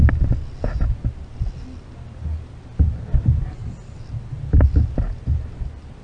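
Irregular dull knocks and bumps on a kayak's hull, over a low rumble of water moving against the boat. The strongest knock comes just after the start, with a handful more scattered through.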